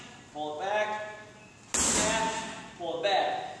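A sledgehammer slamming down once onto a tractor tire, a sharp hit about two seconds in that dies away over about a second.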